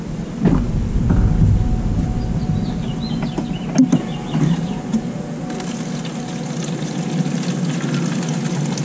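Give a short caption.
Electric fuel lift pump running steadily, with diesel fuel flowing through the new line, and a few sharp clicks and knocks of tools and fittings.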